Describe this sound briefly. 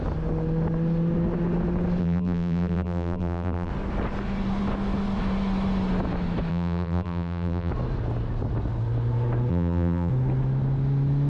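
Onboard sound of a sports car's engine and exhaust under way on a race track.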